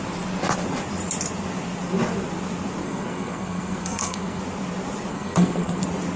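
A few small clicks and taps from handling a lipstick tube and its cap while making up a small brass idol, over a steady background hiss and low hum. The loudest tap comes near the end.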